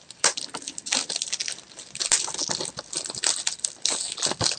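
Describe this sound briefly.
Plastic wrapping being torn and peeled off a Blu-ray case: irregular crinkling and tearing with scattered sharp clicks.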